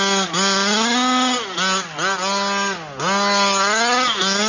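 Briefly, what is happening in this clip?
Small gas two-stroke engine of a Losi 5IVE-T 2.0 1/5-scale RC truck being driven.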